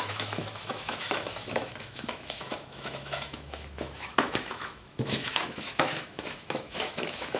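Bazzil cardstock being folded along its score lines and handled: a string of light rustles and taps of card, with a couple of louder ones past the middle.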